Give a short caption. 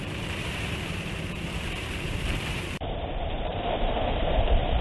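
Steady typhoon rain and wind.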